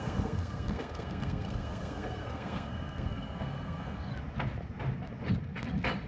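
R32 subway train running on elevated track, a steady rumble under a steady whine that stops about four seconds in. After that comes a run of sharp, irregular clacks as the wheels cross rail joints.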